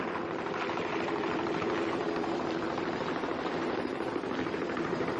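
A machine's fast, steady chopping pulse with a constant droning tone over it.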